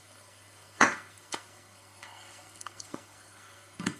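House bricks being set down by hand on the floor: a sharp knock about a second in, then a few lighter knocks, with another knock near the end.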